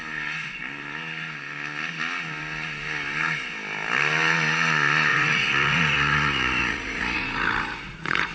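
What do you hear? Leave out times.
Enduro dirt bike engine revving again and again, its pitch swinging up and down in long rises and falls.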